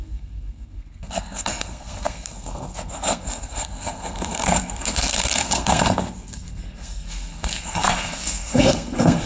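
Cardboard carton of a microwave oven being opened by hand: packing tape torn away and the flaps rustled and pushed back, with a longer tearing stretch about five seconds in and a few sharp knocks near the end.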